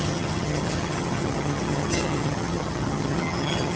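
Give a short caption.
Automatic fried-rice machine running: a steady motor hum over the constant rush of its gas wok burners.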